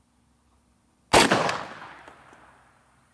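A single shot from an M1 Carbine in .30 Carbine, firing an 85-grain Underwood Xtreme Cavitator round, about a second in, with an echo that trails off over a second or so. Two faint clicks follow near the end.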